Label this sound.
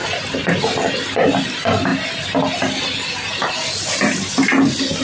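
boiling syrup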